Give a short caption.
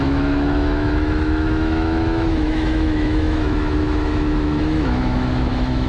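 Stock Suzuki GSX-R125's single-cylinder four-stroke engine heard from onboard while riding.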